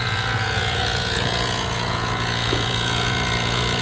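Electric rotary-vane HVAC vacuum pump running steadily with a noisy, even hum while it pulls a deep vacuum on a new air-conditioner system through a single large hose.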